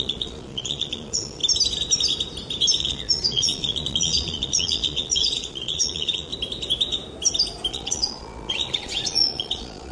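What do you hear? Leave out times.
Female European goldfinch twittering: fast runs of short, high chirps in two long bouts.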